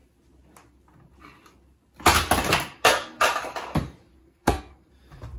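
Spice bottles and jars tumbling out of an upper kitchen cabinet: a quick run of clattering knocks starting about two seconds in and lasting about two seconds, then one last knock a little later.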